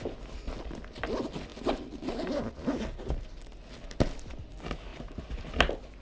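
Peak Design fabric backpack being handled and zipped: fabric rustling and a zipper running, with two sharp clicks about four and five and a half seconds in.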